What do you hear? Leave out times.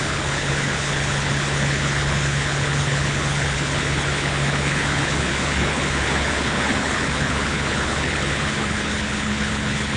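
High-pressure water jets from a WashTec SoftCare2 Pro car wash spraying over a car: a loud, steady hiss of water with a pump's hum underneath.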